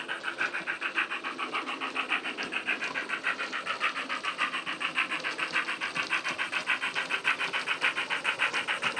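DCC sound decoder playing a GWR 15XX pannier tank exhaust sound file recorded from the real locomotive 1501, heard through the model locomotive's small built-in speaker. It gives rapid, even chuffs, growing slightly louder as the model approaches.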